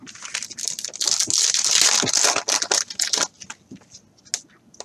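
Foil wrapper of a trading-card pack being torn open and crinkled for about three seconds, then a few light ticks as the cards are handled.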